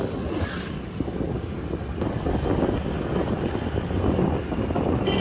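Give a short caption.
Wind buffeting the microphone of a moving Honda Activa scooter, rising and falling in gusts over the scooter's engine and road noise.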